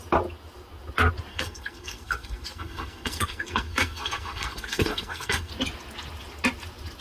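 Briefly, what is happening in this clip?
Wooden spoon stirring a thick sauce in a stainless steel saucepan, knocking and scraping against the pan's side and bottom in irregular strokes, over a low steady hum.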